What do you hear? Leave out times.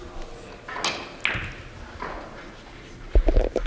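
Low, indistinct talk in a large hall.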